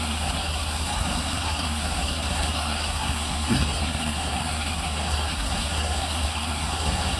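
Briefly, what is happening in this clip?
Norwood HD38 band sawmill's gas engine running steadily as the sawhead travels along a maple log, its band blade sawing off a board.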